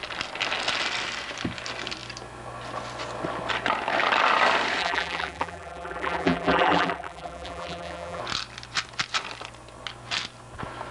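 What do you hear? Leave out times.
A kitten crunching dry kibble from a bowl.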